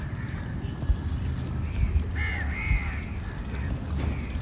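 Crows cawing a few times, mostly about two to three seconds in, over a steady low rumble.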